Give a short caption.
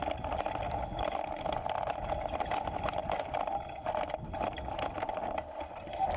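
Mountain bike riding fast down a dirt trail: a steady run of rolling noise, broken by many quick rattles and knocks as the bike bounces over roots and stones.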